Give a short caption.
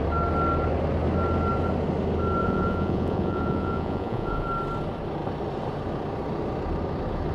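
Caterpillar 416F backhoe loader's diesel engine running as it works.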